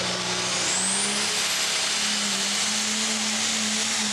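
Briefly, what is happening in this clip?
Pulling tractor's diesel engine at full power under load as it drags a weight-transfer sled.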